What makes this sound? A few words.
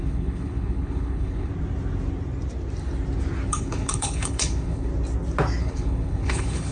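clinks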